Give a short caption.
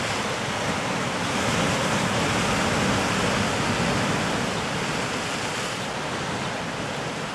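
Sea waves surging and breaking against a rocky lava shoreline.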